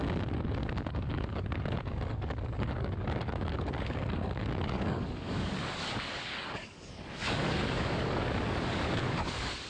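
Freefall wind rushing over a skydiver's helmet-mounted camera microphone, a loud steady rumbling roar. It dips briefly about six and a half seconds in and again about nine and a half seconds in.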